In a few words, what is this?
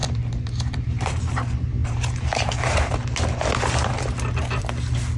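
paper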